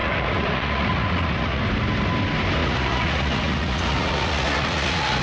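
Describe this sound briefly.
Boeing 777 twin turbofan engines running at takeoff power during the takeoff roll: a steady jet roar with deep rumble, growing slightly louder.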